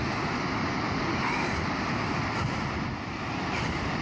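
Tsunami surge of seawater rushing over a rocky shore, a loud steady rushing roar that cuts in abruptly a moment in.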